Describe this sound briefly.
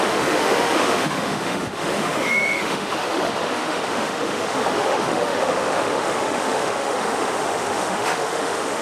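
Rushing, churning water of shallow river rapids, heard from a boat running through them: a steady, loud rush of water.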